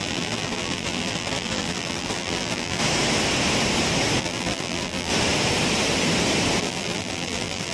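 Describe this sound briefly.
Loud, steady rushing of a big waterfall in full monsoon flow, heard close to the falls.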